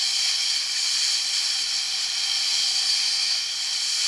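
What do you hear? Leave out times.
Steady hiss of water rushing and spraying along the hull of a Buzz sailing dinghy moving fast through choppy water.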